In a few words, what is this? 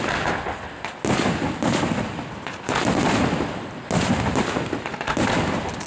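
fireworks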